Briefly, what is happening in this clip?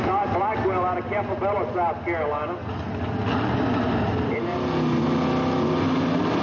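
A/Gas gasser drag-racing cars' engines revving on the strip.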